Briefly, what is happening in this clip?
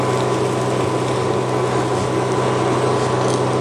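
Steady hum and fan whir of a portable electric hob heating a frying pan.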